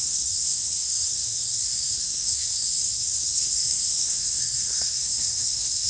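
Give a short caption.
Steady high-pitched drone of insects.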